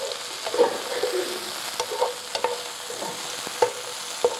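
Chicken pieces sizzling in oil in a sauté pan while being stirred with a metal spoon, which clicks and scrapes against the pan at irregular moments.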